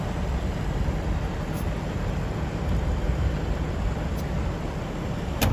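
Steady low rumble of road traffic, with a single sharp click near the end.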